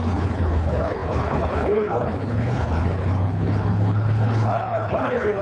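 Demolition derby car engines running with a steady low drone, their pitch rising and falling as the cars rev and maneuver. Voices are heard over them.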